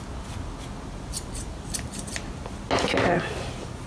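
Sharp fabric scissors (Singer Professional) snipping through a wool yarn pom-pom, trimming it: a few faint snips, then one louder snip with a brief ring a little under three seconds in.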